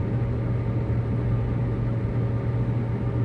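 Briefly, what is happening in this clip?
Steady diesel engine drone of cotton-harvesting machinery.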